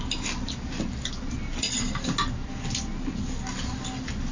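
A fork and spoons clinking and scraping on ceramic plates and a soup bowl during a meal, with scattered light clicks and one sharper clink about two seconds in, over a low steady hum.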